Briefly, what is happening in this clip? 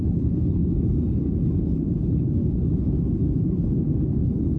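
Deep, steady roar inside the cabin of a Boeing 737-800 climbing after takeoff: its CFM56-7B jet engines and the airflow over the fuselage, heard through the cabin walls.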